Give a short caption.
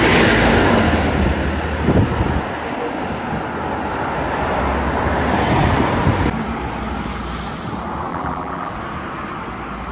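Road traffic passing close by.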